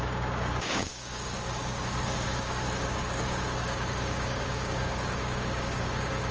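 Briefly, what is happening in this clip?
Heavy engine running steadily under load.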